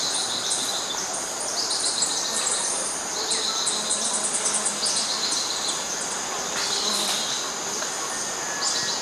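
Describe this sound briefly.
Amazonian rainforest insect chorus.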